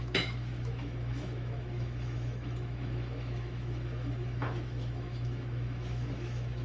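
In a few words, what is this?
cutlery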